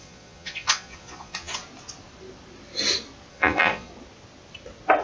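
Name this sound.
bottle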